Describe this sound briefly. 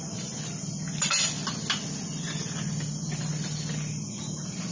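Metal parts of a dismantled refrigerator compressor clinking as they are handled and set down: a few sharp clinks.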